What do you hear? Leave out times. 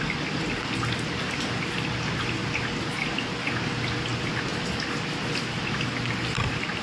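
A cat eating dry kibble from a rain gutter at close range: scattered sharp crunches and clicks over a steady hiss.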